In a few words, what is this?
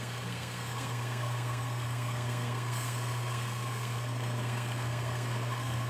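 drill press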